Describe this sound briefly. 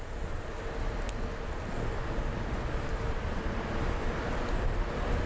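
Small campfire of thin twigs burning, with sparse sharp crackles over a steady low rumbling noise.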